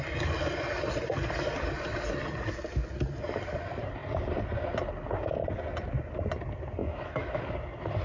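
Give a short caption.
Hand-cranked metal meat grinder mincing whole feijoas: a steady crunching grind with sharp clicks as the crank turns.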